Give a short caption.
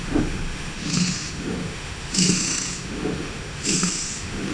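Long-haired black-and-white domestic cat purring faintly while being stroked.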